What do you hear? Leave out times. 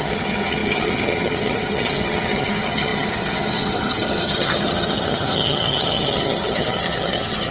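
Hydmech DM-10 double-miter metal-cutting bandsaw running free with no cut, its blade travelling through the guides with coolant flooding over it; a steady mechanical running noise.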